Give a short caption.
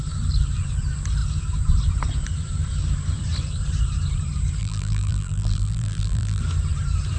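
Open rural outdoor ambience: a steady low rumble with faint bird chirps.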